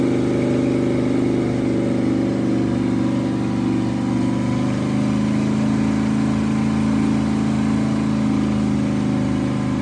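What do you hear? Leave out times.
Rebuilt Crusader 454 marine big-block V8 running on a test stand at a raised speed, its pitch rising and easing a little as the throttle is worked.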